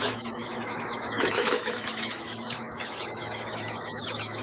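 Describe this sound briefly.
Upright vacuum cleaner running steadily, with a low motor hum under the rushing suction, as its brushroll is pushed back and forth over thick shag rugs: the rug crunch of the pile under the head.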